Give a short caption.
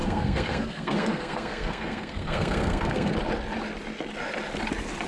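Mountain bike ridden over rocky dirt singletrack: tyres on dirt and rock, with the bike rattling and knocking sharply over bumps and a fluctuating rumble of wind on the microphone.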